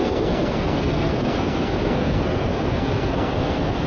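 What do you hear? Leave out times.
Ocean surf breaking and washing up the beach, a steady rush of waves, with wind blowing across the microphone.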